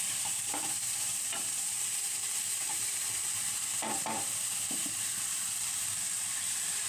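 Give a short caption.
Meat, sliced onions and spices sizzling in hot oil in a frying pan while a spatula stirs and turns them.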